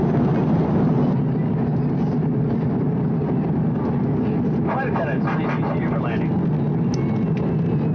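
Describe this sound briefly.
Steady cabin noise inside an Airbus A330-200 in flight: a constant roar of engine and airflow.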